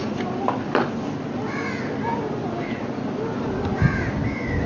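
Crows cawing several times, short arched calls. A few sharp clicks early on, the loudest about a second in.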